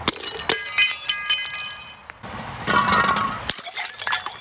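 Glass jars hitting concrete steps and shattering, with a run of ringing glass clinks about a second in and a noisy crash and splash of liquid about three seconds in, followed by scattered tinkling shards.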